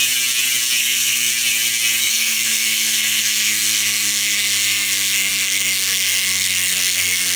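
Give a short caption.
Hope Pro 4 rear hub with an 88-notch engagement ratchet, freewheeling: the pawls click against the ring so fast that they make a loud, dense buzz.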